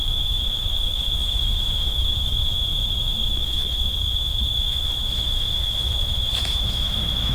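Night insects trilling in one steady, unbroken high note, over an uneven low rumble, with a single click near the end.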